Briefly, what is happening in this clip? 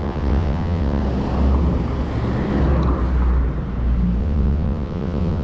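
Wind rushing over an action camera's microphone on a moving bicycle, with motor traffic passing.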